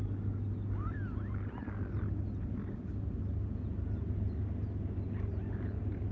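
A large flock of swans on the river calling: a cluster of short rising and falling calls about a second in, and a few more near the end, over a steady low rumble.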